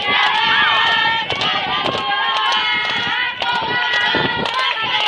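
Many young women's voices at once, loud and overlapping, with hand claps scattered through.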